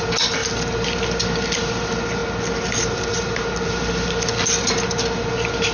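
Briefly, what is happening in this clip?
Surgical scissors snipping and self-adherent bandage wrap being handled, heard as scattered small clicks and crinkles over a steady hum.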